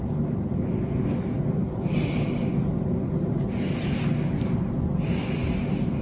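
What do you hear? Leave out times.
A person breathing audibly through the nose, about five hissing breaths.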